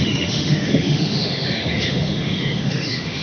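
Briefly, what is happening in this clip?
Songbirds singing a continuous stream of quick chirps and whistles over a low, uneven rumble of wind.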